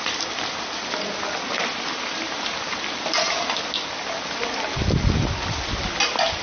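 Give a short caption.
Turmeric- and rice-flour-coated beef lung pieces deep-frying in hot oil in an aluminium wok.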